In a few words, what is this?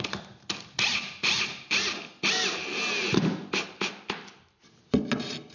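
cordless drill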